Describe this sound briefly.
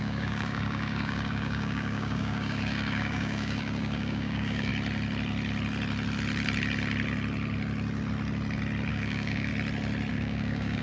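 P-51 Mustang's V-12 Merlin engine idling steadily, a constant low drone with no change in revs.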